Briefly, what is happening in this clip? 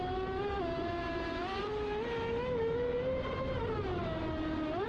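Traxxas Spartan 6S RC speed boat running, its brushless electric motor whining and rising and falling in pitch as the throttle is worked, over the rush of the hull through the water.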